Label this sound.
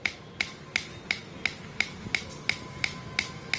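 hammer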